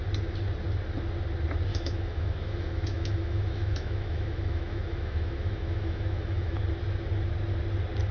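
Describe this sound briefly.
Small buttons on a USB power meter clicking about a dozen times at irregular intervals while its readings are reset, over a steady low hum.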